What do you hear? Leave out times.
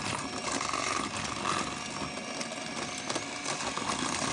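Electric hand mixer running on low, its beaters creaming softened butter and sugar in a stainless steel bowl: a steady motor whir with frequent sharp clicks.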